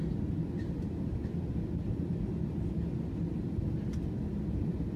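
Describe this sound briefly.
Steady roar of jet engines and airflow heard inside the cabin of an AirAsia Airbus A320 on its landing approach, with a few faint clicks.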